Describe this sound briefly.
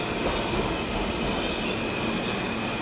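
A passenger train running close by on the rails.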